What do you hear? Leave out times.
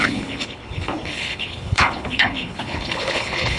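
Scattered clicks and knocks of a plastic knapsack sprayer and metal pail being handled.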